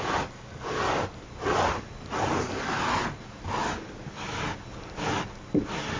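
A cloth rubbed in quick back-and-forth strokes over carpet pile on a stair tread, a rasping swish about every two-thirds of a second, lifting cat fur out of the carpet. A single short tick sounds near the end.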